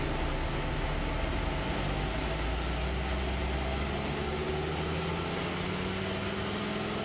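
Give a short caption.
1986 Audi Quattro's turbocharged five-cylinder engine under load on a rolling road.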